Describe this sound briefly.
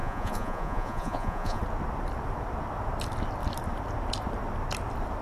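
A person chewing food, with scattered light clicks of a spoon and chopsticks against a bowl.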